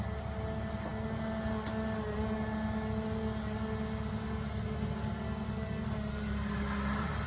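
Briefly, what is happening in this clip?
Wheeled excavator's diesel engine running steadily with a constant hum while the machine works its bucket.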